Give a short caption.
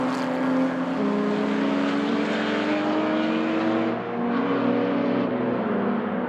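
Several racing cars' engines running hard as the cars climb away uphill, their notes overlapping and rising through the gears.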